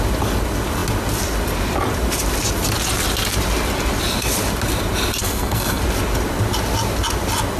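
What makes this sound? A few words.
palette knife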